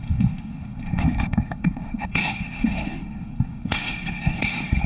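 Three shotgun shots: one about two seconds in, then two more in quick succession about a second and a half later, each trailing off in a short echo over the marsh.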